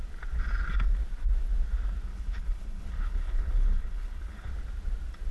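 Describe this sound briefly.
Skis hissing and scraping through snow during an off-piste ridge descent.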